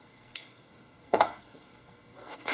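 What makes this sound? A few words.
handling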